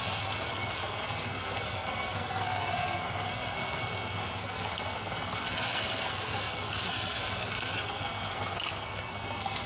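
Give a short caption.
Wood lathe running with a steady motor hum while a hand chisel cuts the spinning wooden workpiece, giving a rough scraping hiss that comes and goes.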